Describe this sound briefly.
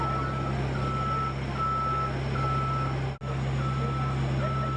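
Scissor lift raising its platform: its motion alarm beeps steadily and evenly over the low, steady hum of its drive.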